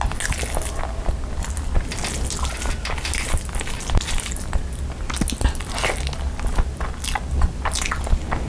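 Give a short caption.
Close-miked chewing and wet mouth sounds of a person eating rice khichdi and curried eggs by hand, full of irregular sharp clicks and crackles.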